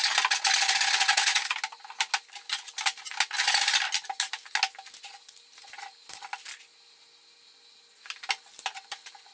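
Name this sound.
handsaw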